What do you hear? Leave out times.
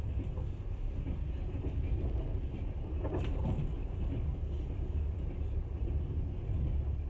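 Train running at speed, heard on board: a steady low rumble of the wheels on the rails.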